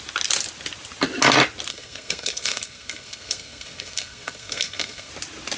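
Clear plastic packaging bag crinkling as it is cut open with scissors and handled: a run of short crackles, with one louder rustle about one and a half seconds in.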